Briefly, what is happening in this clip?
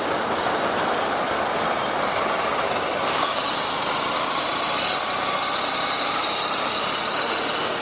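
A motor vehicle's engine running steadily under a constant rush of noise.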